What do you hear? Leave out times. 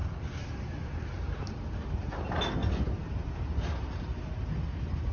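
Heavy diesel machinery running with a steady low rumble, broken by a handful of sharp metallic clanks and knocks.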